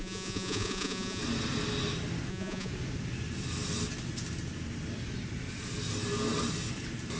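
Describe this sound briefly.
CNC lathe turning steel shafts with carbide insert tools: a steady machining hiss with coolant spray and a faint whine from the cut.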